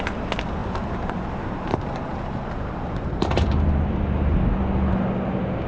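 Car engine running at low speed, a low steady hum that grows louder about three seconds in, with a few sharp clicks scattered through it.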